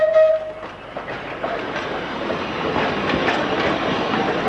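Vintage Sóller electric tram rolling past close by, its wheels clattering on the street rails and growing louder as it nears. It opens with a brief steady high note, about a second long.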